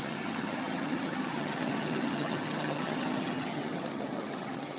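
Automatic car wash running over a car, heard from inside the cabin: a steady rush of water spray and wash equipment on the car's body.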